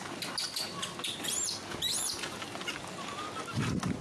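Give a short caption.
High animal chirps and squeaks.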